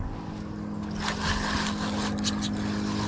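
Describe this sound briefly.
Spinning fishing reel cranked steadily to bring in a hooked fish, with light clicks from the handle and gears over a steady low hum.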